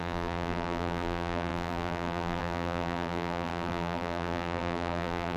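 Heavy diesel emergency vehicle idling, a steady loud engine rumble with a faint constant hum and no change in level.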